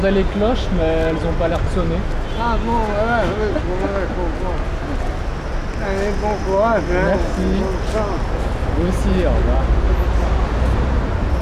Brussels, Parvis de Saint-Gilles.
Crowd, ambulance, and a homeless man asking me what I'm doing.
Parvis De St Gilles, Saint-Gilles, Belgium, 21 May 2011